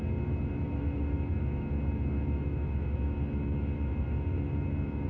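Airbus A319's CFM56 jet engines and the airflow, heard inside the cabin in flight: a steady low rumble with a few steady humming tones over it.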